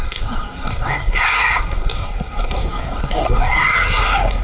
西平社區, 苗栗縣苑裡鎮 - The train runs through
Next to the temple, The train runs through, bird sound